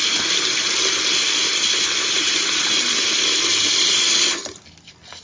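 Bathroom sink tap running in a steady stream into the basin, shut off abruptly about four and a half seconds in.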